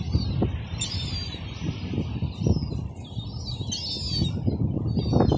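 Herring gulls calling: high, thin, wavering calls in a cluster about half a second in and another around three and a half seconds in, with a few shorter calls between, over a low rumbling background.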